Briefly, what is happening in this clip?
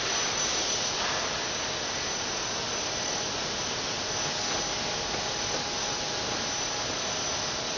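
Rockwool sandwich panel production line running: a steady mechanical din with a faint steady whine over it.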